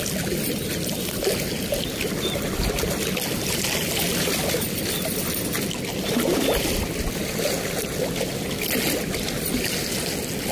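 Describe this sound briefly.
Steady rush of water flowing over a weir, with scattered light clinks and rustles as a cast net's chain weights and mesh are handled.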